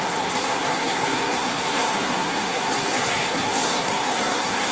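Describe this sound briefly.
Water running steadily from a tap into the shampoo basin, a constant rushing with a faint steady hum.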